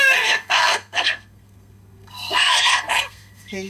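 Pet cockatoo talking in a harsh, screechy voice, squawking "Shoo, ya bastard!" at birds outside. Loud calls come at the start and again about two and a half seconds in, with short squawks between.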